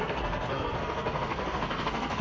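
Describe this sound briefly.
Steam-hauled train approaching out of sight, its noise growing steadily louder.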